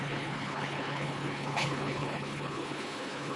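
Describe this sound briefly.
Diesel engines of a tractor towing a water-tank trailer and of a lorry running through a hairpin bend.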